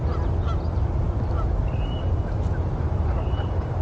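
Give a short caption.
A flock of geese honking, many short calls overlapping without a break, over a steady low rumble.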